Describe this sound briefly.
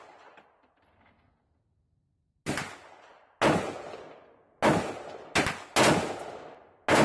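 Machine gun fired one round at a time.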